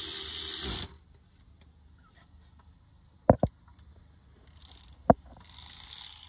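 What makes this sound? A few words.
power tool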